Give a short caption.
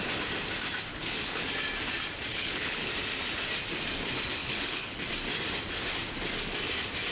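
BNSF intermodal train passing at speed: a steady clatter of wheels over the rail joints that thins out as the last car goes by. After a sudden cut, a low steady rumble.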